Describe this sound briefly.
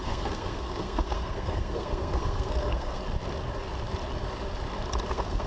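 Wind buffeting the microphone of a bicycle-mounted camera while riding, with the rumble of bicycle tyres on a dirt road.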